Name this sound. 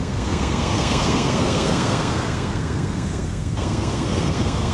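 surf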